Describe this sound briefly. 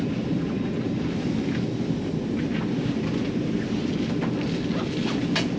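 Steady low rumble of a large passenger ferry's engines and hull, heard on board.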